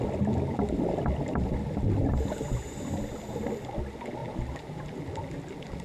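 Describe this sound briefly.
A scuba diver breathing through a regulator underwater: a short hiss on each inhale.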